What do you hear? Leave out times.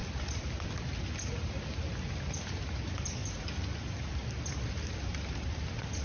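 Rain falling.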